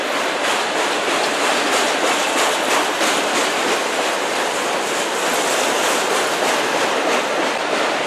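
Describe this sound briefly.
Autorack cars of a freight train rolling past close by: a steady dense rumble of steel wheels on rail.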